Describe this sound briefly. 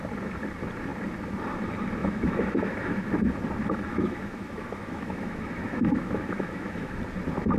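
Kayak being paddled: irregular paddle strokes and water splashes with occasional sharp knocks, picked up by a camera mounted on the bow.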